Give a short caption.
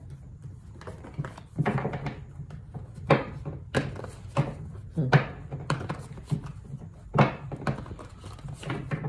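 Tarot cards being handled, shuffled and laid down.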